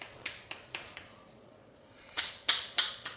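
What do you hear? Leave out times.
Rapid hand-chopping on a man's head with the palms pressed together, the striking fingers giving sharp slapping taps.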